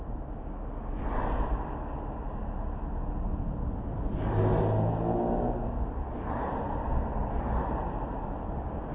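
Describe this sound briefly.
Car driving at low speed on a city street, a steady rumble of engine and tyres on the road.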